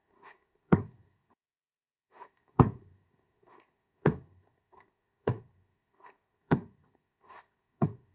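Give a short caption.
Footsteps of a person walking with a prosthetic leg, in an uneven limping rhythm: a heavy thunk.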